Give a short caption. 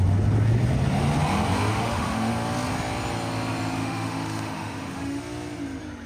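Drag race car launching and accelerating hard.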